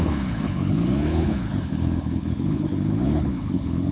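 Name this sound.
car engine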